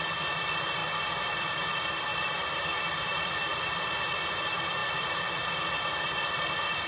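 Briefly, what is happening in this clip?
Z Tech QM Plus laser engraver running while it engraves sterling silver: a steady rushing machine noise, like a fan or blower, with several steady high tones on top.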